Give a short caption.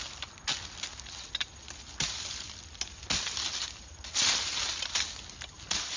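Repeated chopping strikes of a hand tool's blade into brush and leaf-covered forest floor while a trail is cut.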